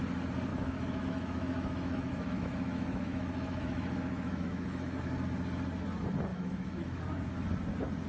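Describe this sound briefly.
Passenger boat's engines running with a steady low drone, with wind buffeting the microphone.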